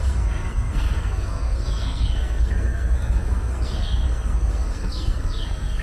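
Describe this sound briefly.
Forest ambience.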